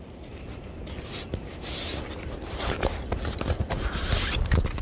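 Handling noise from a camera being moved against clothing and hands close to the microphone: rustling and scraping that grows louder, with a few sharp knocks near the end, over a low steady rumble.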